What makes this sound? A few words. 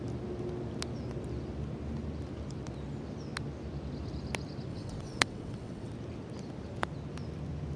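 rain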